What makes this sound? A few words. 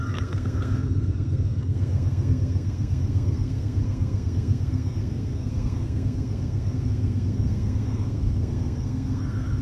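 engine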